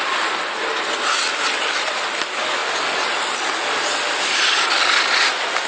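Steady hiss and scrape of many ice skate blades gliding and cutting on rink ice, an even noisy wash with brighter scraping swells.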